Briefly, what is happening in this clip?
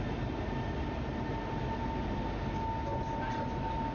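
Shanghai Metro Line 11 train pulling away from a station, heard from inside the car: a steady rumble of the running train.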